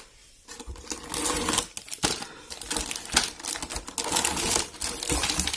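Plastic-wrapped polycarbonate switch plates being handled and pulled from a cardboard box: the wrap crinkles and rustles, with a quick run of small clicks and knocks as the plates touch each other and the box.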